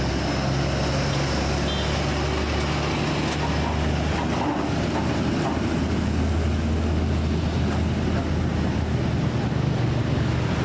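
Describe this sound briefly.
Heavy Scania truck's diesel engine pulling a lowboy trailer loaded with a crawler crane, a low drone that grows louder as it approaches, mixed with passing motorbike and car traffic.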